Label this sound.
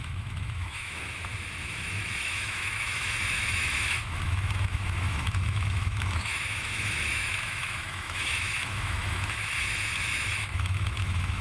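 wind noise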